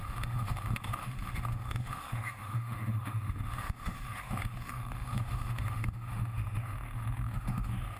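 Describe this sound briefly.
Steady low rumble of wind and vibration on a camera mounted on a cyclocross bike, with frequent small knocks and rattles as the bike runs over rough dirt and sand.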